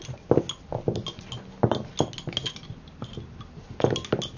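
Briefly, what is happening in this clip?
Bobbin-lace bobbins clicking and clinking against one another as they are handled, an irregular run of light, sharp knocks, several in quick clusters.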